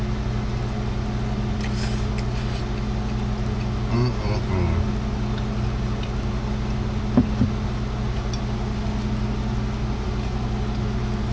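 A steady low mechanical hum of several even tones throughout. A brief rustle comes about one and a half seconds in, a faint murmur about four seconds in, and a single sharp click about seven seconds in.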